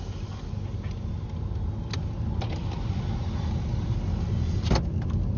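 Low rumble of a car on the move, growing steadily louder, with a few light clicks and a sharper one about four and a half seconds in.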